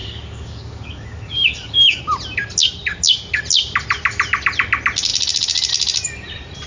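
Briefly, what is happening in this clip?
Common nightingale singing: four phrases with short pauses between, each a mix of varied whistles and chirps that builds into a fast, loud, rattling trill of repeated notes.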